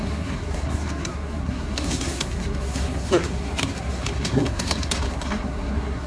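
Car engine idling, a steady low hum heard inside the cabin, with scattered light clicks and rustles and one louder knock about halfway through.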